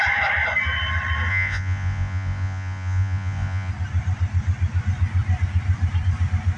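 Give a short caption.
Diesel freight locomotive's horn sounded in four blasts.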